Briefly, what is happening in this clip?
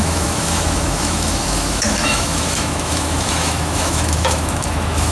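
Beaten egg sizzling in a frying pan, with a few sharp clicks of a spatula against the pan.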